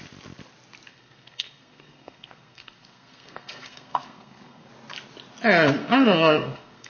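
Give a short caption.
A person biting and chewing corn on the cob, heard as scattered faint clicks and crunches.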